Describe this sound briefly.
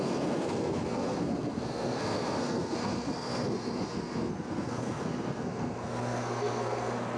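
Baltimore Metro Subway train of Budd-built stainless-steel cars pulling into the station.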